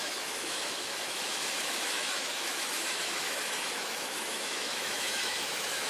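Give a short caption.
Freight train cars rolling past with steady wheel noise and clatter. After a cut, an approaching diesel locomotive's multi-chime air horn sounds long blasts.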